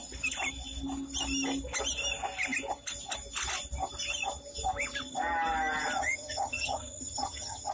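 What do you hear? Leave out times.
Sooty-headed bulbul singing: a busy run of short, quick whistled chirps.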